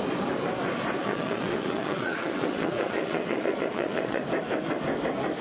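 Large-scale model train running past close by, its wheels clicking evenly over the track with a low running hum, over a background of crowd chatter.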